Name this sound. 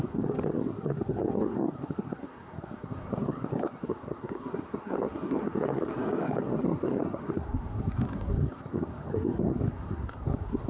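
bird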